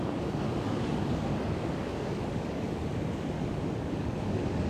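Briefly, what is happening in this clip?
Steady rush of sea water washing against a rock breakwater, with wind on the microphone.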